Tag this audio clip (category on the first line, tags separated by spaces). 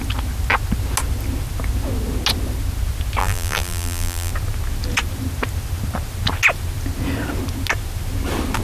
Sound effects > Human sounds and actions
Erotic Popsicle